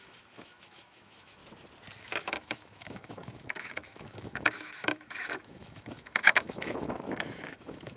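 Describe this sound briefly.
Irregular clicks, taps and knocks of metal solar-panel mounting hardware and tools being handled on the roof.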